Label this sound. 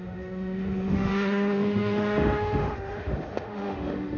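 race car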